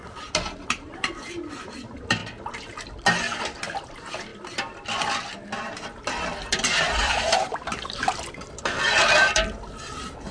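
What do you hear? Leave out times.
A thin curd mixture being poured and ladled in metal cooking pots, sloshing in several stretches, with clinks of a metal ladle and spoon against the pots.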